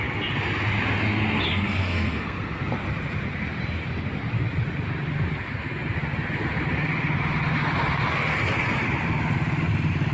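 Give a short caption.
Motor vehicle running along a wet street.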